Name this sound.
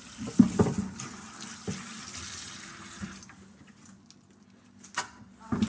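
water tap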